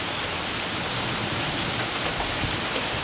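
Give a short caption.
Heavy rain falling during a thunderstorm, a dense steady hiss with a few sharp ticks of drops.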